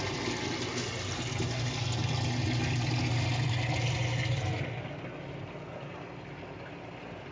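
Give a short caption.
Live crab and lobster tank: a steady machine hum under running, circulating water.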